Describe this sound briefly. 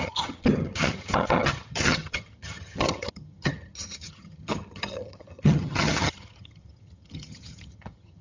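Close-up kitchen food-prep sounds in quick succession: sharp knocks, thunks and glass clinks of bowls, bottles and utensils as ingredients are handled.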